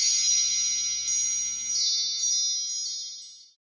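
Chime sting of a logo outro: high bell-like tones struck several times, ringing on and fading out about three and a half seconds in.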